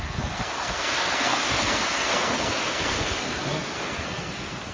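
Shallow surf washing up the sand at the water's edge: a hiss that swells about half a second in and slowly fades, with wind rumbling on the microphone.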